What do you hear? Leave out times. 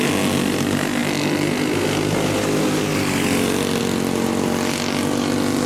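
Several clone-class racing karts' small single-cylinder four-stroke engines running together in a race, their pitch rising and falling over and over as they lap.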